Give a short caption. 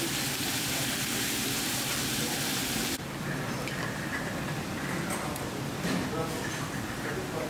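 Marinated beef ribs sizzling steadily on a slotted grill plate over charcoal, with short clicks of metal tongs and scissors working the meat.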